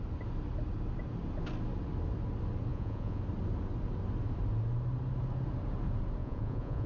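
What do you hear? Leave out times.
Beijing X7 SUV heard from inside the cabin on the open road: a steady road and tyre rumble under the engine's drone.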